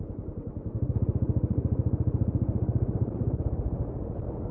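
Motorcycle engine running steadily while riding, its rapid firing pulses getting louder about a second in.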